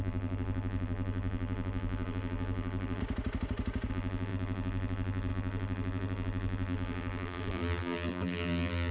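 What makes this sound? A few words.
motorcycle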